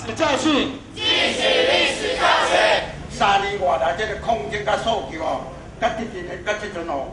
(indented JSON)
{
  "title": "Jingmei, New Taipei City - Protest and confrontation",
  "date": "2007-12-10 10:04:00",
  "description": "Police are working with Protesters confrontation, Sony ECM-MS907, Sony Hi-MD MZ-RH1",
  "latitude": "24.99",
  "longitude": "121.53",
  "altitude": "17",
  "timezone": "Asia/Taipei"
}